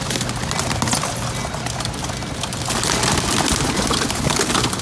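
A flock of feral pigeons feeding on scattered seed: rapid clicks of beaks pecking the roof surface and scuffling, with a louder flurry of wing flapping and jostling between about two and a half and four and a half seconds in.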